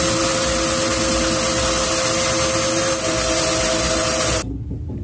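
Cordless drill motor running steadily at speed, its pitch stepping up about three seconds in, then stopping abruptly near the end.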